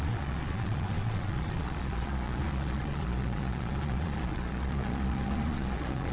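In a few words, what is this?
car engine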